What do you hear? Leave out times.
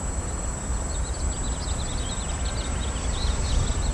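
A distant quadcopter's motors and propellers buzzing overhead, under a low rumble of wind on the microphone.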